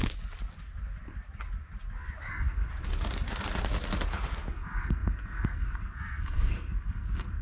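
A slingshot fired upward: one sharp snap of the released rubber bands about a quarter second in. Then a bird calls several times in short bursts from the tree.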